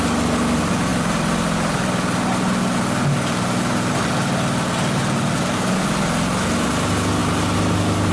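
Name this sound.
shredder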